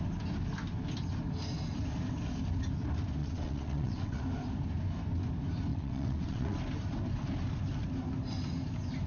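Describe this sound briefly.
EL2 electric locomotive running along the track, heard from its cab: a steady, loud low rumble.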